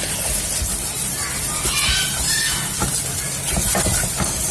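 Wooden spoon stirring and scraping a thick choux-type dough in a stainless steel saucepan, with a few soft knocks of the spoon against the pan toward the end, while the paste is worked smooth over low heat.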